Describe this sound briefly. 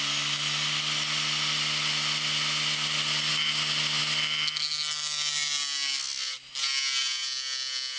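A steel tool being ground on an abrasive disc spun by a hard-disk drive's spindle motor, a steady grinding with a whine from the spinning disc. It dips briefly a few times, and the whine's pitch glides upward after each dip.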